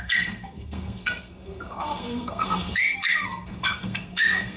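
Small dog giving about half a dozen short, sharp yips and barks while being washed.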